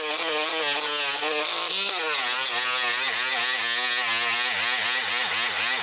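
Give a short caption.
Etronix 550 12-turn brushed electric motor in the RC buggy running on the bench, turning the gearbox and wheels with a whine that rises and falls in pitch as the throttle is worked.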